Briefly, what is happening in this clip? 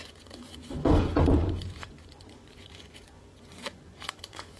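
A sheet of origami paper rustling and crinkling as it is creased and its flaps are tucked in by hand.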